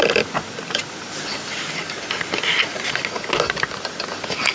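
Plastic packaging being handled: scattered crinkles and clicks, the sharpest about three and a half seconds in.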